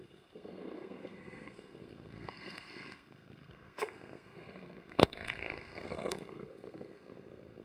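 Long-haired cat purring close to the microphone, a steady low rumble. A few sharp clicks or taps break in over it, the loudest a little past halfway.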